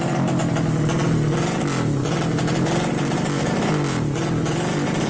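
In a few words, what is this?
motorcycle engine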